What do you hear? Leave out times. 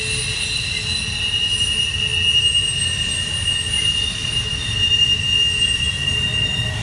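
Wheels of a double-stack container train squealing as the cars round a curve: several steady high-pitched squeals that swell and fade, over the low rumble of the rolling cars.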